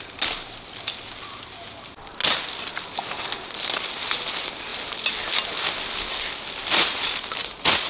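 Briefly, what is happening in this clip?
A machete chopping through the woody stalks of roselle (sour hibiscus) plants.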